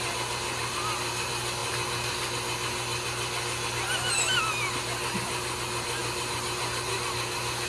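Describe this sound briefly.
A steady hum throughout.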